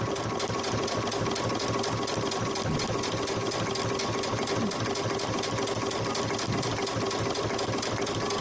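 Electric sewing machine running at a steady speed, its needle stitching in the ditch through cork fabric and lining: a fast, even ticking of stitches over a constant motor hum.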